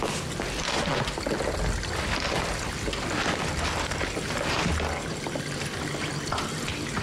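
Irregular rustling and scraping from things being handled on the archive shelves, with a few sharp clicks and a low steady hum underneath.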